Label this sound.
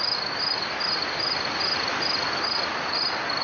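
cricket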